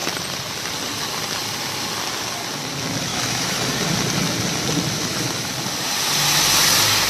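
Street ambience of heavy rain, with floodwater running and motor vehicles driving through it; a vehicle passes, loudest about six seconds in. A couple of sharp knocks at the very start.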